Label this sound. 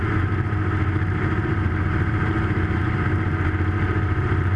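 aircraft engine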